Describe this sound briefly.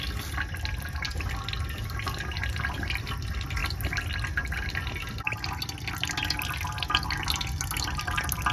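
Liquid splashing and dripping into a vessel.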